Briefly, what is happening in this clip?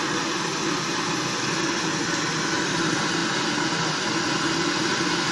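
Cauliflower pakoda pieces deep-frying in a kadai of hot oil, a steady sizzling hiss.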